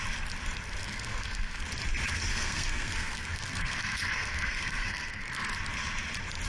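Skis hissing and scraping over fresh snow on a downhill run, with crackles from the snow and wind rumbling on the GoPro's microphone; one louder bump about two seconds in.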